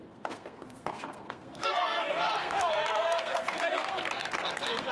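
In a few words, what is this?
crowd cheering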